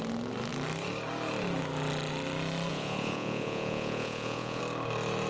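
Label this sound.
car burnout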